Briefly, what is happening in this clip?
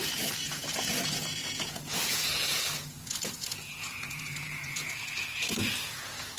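Handling noise: scattered sharp clicks, taps and rustles of hands working on a small foam RC boat and of a phone being moved about.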